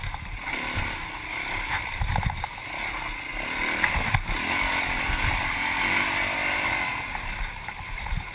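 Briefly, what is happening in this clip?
Yamaha WR450F's 450 cc four-stroke single-cylinder engine running under load, picked up by a bike-mounted camera, its pitch rising and falling repeatedly as the throttle is worked, with many short knocks over it.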